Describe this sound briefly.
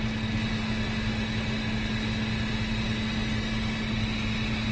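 Steady low mechanical hum with a hiss over it, from a glassblowing torch bench while the torch burns.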